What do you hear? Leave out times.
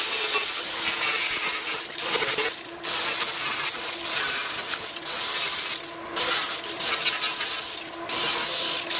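Power sander running and grinding into a boat's fibreglass, cutting shallow recesses around holes so they can be patched from one side. A steady motor hum runs under an uneven rasping that shifts as the sander is pressed and moved.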